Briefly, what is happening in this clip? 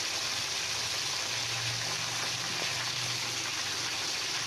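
Chicken pieces coated in galangal spice paste deep-frying in a wok of hot oil.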